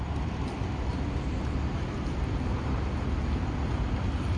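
Steady road-traffic noise by a city avenue, with a heavy low rumble.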